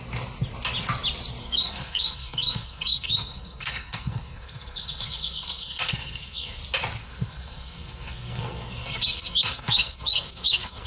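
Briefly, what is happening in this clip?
A bird singing.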